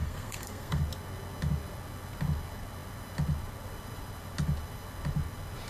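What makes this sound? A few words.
computer mouse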